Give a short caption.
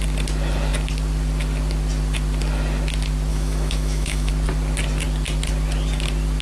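Small metal precision pliers clicking and scraping against a tiny nut and screw on rimless glasses as the loose nut holding the temple is tightened.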